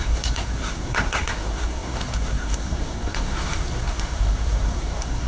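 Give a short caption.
Hard plastic toy food pieces handled by hand: scattered light clicks and taps of plastic.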